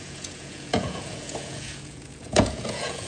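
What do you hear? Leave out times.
Chicken sizzling on the hot plate of a George Foreman electric contact grill.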